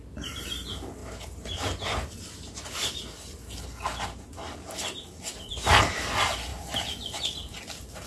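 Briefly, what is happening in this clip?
Spatula stirring pancake batter in a plastic bowl: faint scraping and squishing with occasional knocks against the bowl. Short, high chirp-like squeaks come and go in small clusters.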